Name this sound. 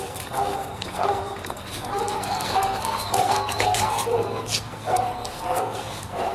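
dog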